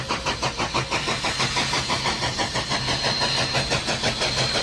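Narrow-gauge steam locomotive No. 463 working hard while pulling a train, its exhaust chuffing in a fast, even beat of about five a second. A thin, high, steady tone joins about three seconds in.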